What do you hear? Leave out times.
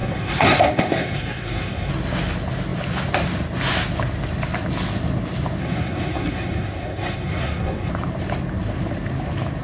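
A pan of patties and vegetables simmering in broth on a gas hob, with a steady low hum.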